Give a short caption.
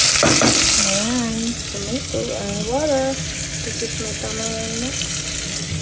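Pork pieces and sliced onion sizzling as they sear in a stainless steel pot, stirred with a wooden spoon that scrapes and knocks against the pot now and then.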